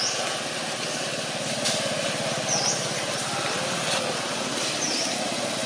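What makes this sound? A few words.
outdoor ambience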